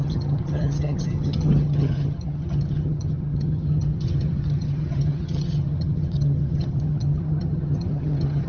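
Car running along the road, heard from inside the cabin: a steady low rumble of engine and tyres, with a brief louder swell about one and a half seconds in.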